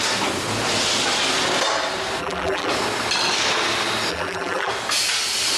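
Steel fender channel clanking against the dies and clamps of a rotary compression bending machine as it is bent and handled: about six sharp metal clanks, with spells of hissing between them over a steady low machine hum.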